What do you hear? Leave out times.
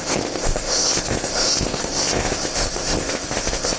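Fireworks display in a dense, continuous barrage: rapid bangs and crackling with no pause.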